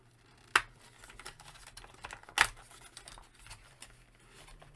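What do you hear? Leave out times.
Unboxing handling of a plastic Transformers Cyberverse Dinobot Slug figure and its cardboard packaging insert: soft rustling and fiddling with a few sharp plastic clicks and snaps as the figure is worked free of what holds it in the tray.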